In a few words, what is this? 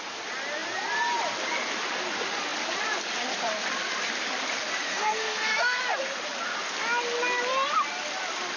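running water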